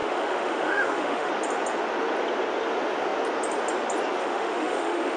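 Steady outdoor background hiss with no clear source, with a short faint chirp about half a second in.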